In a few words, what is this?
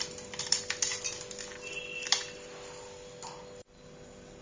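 kulfi mould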